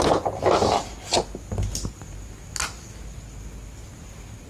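Brief scratchy handling noises, then a single sharp click a little before three seconds in, followed by faint room tone with a thin steady high hiss.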